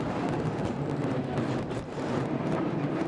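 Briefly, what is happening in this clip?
San Francisco cable car running along its rails, a steady noisy rumble with many small clicks and knocks.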